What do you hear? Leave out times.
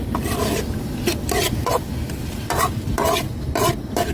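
Metal spoon stirring chicken livers and gizzards in thick spicy sauce in an aluminium wok.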